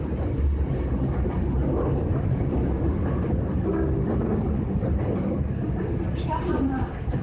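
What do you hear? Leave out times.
5300-series train running through a subway tunnel, heard from inside the car: a steady, loud rumble of wheels on rail.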